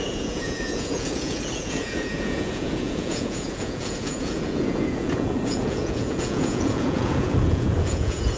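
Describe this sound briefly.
Passenger cars of a steam excursion train rolling past close by: steel wheels clicking over the rail joints, with short high wheel squeals now and then.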